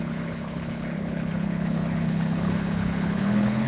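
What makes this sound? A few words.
car engine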